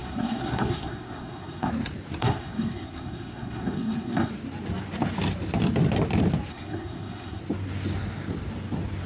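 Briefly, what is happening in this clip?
Light handling sounds: paper rustling as loose nail glitter is tipped off a folded sheet back into its small plastic jar, with scattered light clicks and taps.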